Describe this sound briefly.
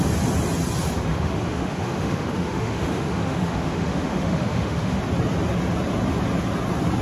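Sawmill machinery running: a loud, steady, even noise with no clear breaks or separate strokes.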